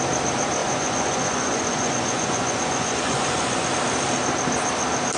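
A cricket chirping in a steady, rapid pulse over a soft background hiss, with a single sharp click about five seconds in.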